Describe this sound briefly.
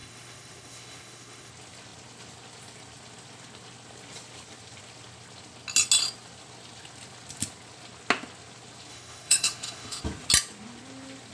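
Pork belly adobo sizzling steadily in a large aluminium wok.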